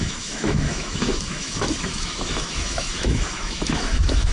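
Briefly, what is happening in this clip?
Irregular light knocks and thuds of footsteps on wooden boardwalk planks, with a few plinks of water dripping at a spring's stone gallery.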